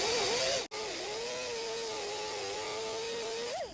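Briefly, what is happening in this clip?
Hand-held cutoff wheel grinding through the rusted sheet-metal floor pan of a 1973 Dodge pickup cab, its whine wavering up and down in pitch as the wheel bites into the metal.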